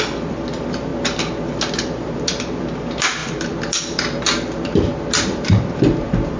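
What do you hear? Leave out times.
Metal clicks, clacks and scrapes of a Nemesis Arms ANSR bolt-action rifle's parts being fitted and locked into place by hand during a toolless calibre conversion. The sharp clicks come irregularly, singly and in quick clusters.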